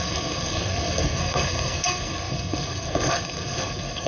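Onion, garlic and ginger paste sizzling steadily in hot oil in a pot as a slotted spatula stirs it. There are two sharp clicks about a second and a half and two seconds in, and a few lighter ticks a little later.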